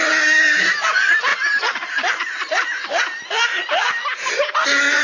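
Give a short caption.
Loud laughter from several people, mixed with voices.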